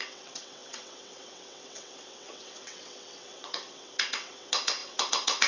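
A ladle knocking against the dishes as soup is ladled into a bowl: a few light clicks, then a quick run of about eight sharp taps in the last second and a half.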